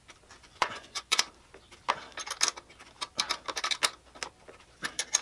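Irregular metal clicks and taps of a hand tool on the bolts under a drift trike seat as they are tightened, several half a second in short clusters.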